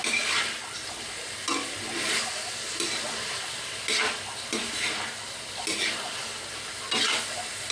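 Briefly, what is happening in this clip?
Metal spatula scraping and knocking against a wok while stir-frying diced potatoes and carrots, over a steady sizzle.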